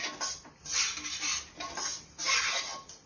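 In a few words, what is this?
spatula stirring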